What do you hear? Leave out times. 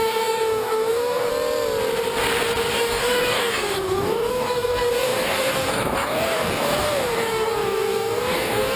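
Multirotor drone's electric motors and propellers whining steadily, the pitch dipping and rising several times as the throttle changes. Gusts of wind noise on the onboard microphone come and go.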